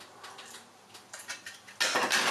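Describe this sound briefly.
Thin 3D-printed PLA wing shell being bent and broken apart by hand.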